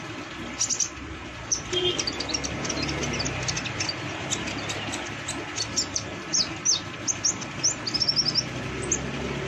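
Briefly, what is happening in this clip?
Caged male purple-throated sunbird (kolibri ninja) in mottled 'trotol' molting plumage calling: quick runs of sharp, high chirps and short twittering phrases, repeated all through. A faint steady hum lies beneath.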